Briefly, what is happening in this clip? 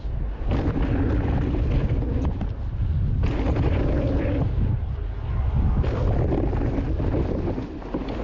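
Mountain bike ridden fast down a dirt trail, heard from the rider's camera: steady wind buffeting and tyre rumble, with repeated knocks and rattles from the bike over bumps.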